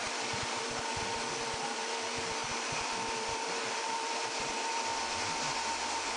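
Machinery of a corn puff snack extrusion line running: steady motor and conveyor whir with a faint constant hum of two tones.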